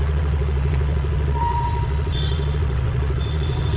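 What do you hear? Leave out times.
Motorcycle and car engines idling in stopped city traffic: a steady, even low rumble with no revving. Several short high-pitched toots sound over it now and then.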